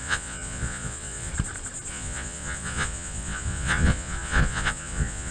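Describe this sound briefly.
Footsteps on a leaf-covered woodland trail, with irregular soft thuds and rustles, over a steady high insect buzz.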